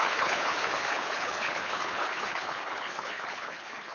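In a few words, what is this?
crowd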